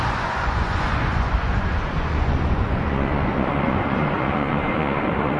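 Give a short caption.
Boeing 767 airliner's jet engines running as it rolls along the runway.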